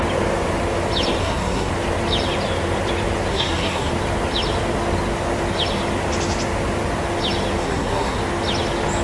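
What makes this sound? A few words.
bird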